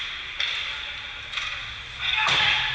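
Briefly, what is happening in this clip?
Ice hockey play echoing in an indoor rink.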